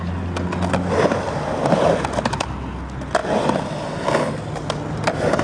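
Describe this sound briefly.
Skateboard wheels rolling on a concrete bowl, with repeated clacks and knocks of the board.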